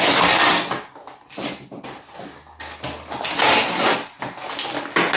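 Plastic and foil toy packaging being pulled open and crinkled by hand: a loud rustle for about a second at the start, then scattered crackles and rustles, with a sharper crackle about three and a half seconds in.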